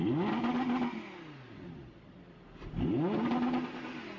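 Audi R8's 5.2-litre V10 engine revved twice, about three seconds apart, each rev climbing quickly in pitch and then falling back to idle.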